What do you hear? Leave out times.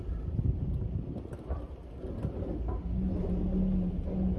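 Datsun 720's Z18 four-cylinder engine running on a newly fitted MSD 6A ignition box, heard from inside the cab.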